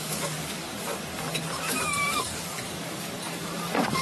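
A dog whining faintly, with a thin high whine about halfway through, over near silence.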